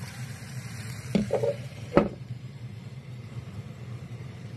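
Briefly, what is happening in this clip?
Bacon-wrapped chicken and jalapeño slices sizzling steadily on a hot steel skillet plate, with a few sharp knocks.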